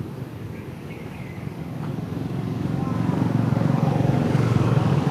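Low engine rumble of a motor vehicle, growing louder from about one and a half seconds in and then holding steady. A faint short bird chirp comes about a second in.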